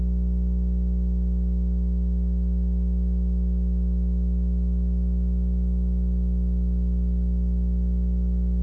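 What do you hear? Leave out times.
Steady low electrical hum with a stack of evenly spaced overtones, unchanging throughout.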